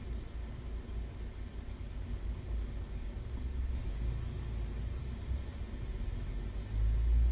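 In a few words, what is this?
mouse click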